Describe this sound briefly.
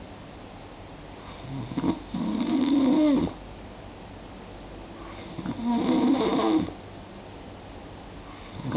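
Steady, regular snoring.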